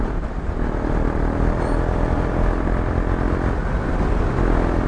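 KTM Duke 250's single-cylinder engine running steadily at highway cruising speed, heard with the rush of wind and road noise from riding at about 70–77 km/h.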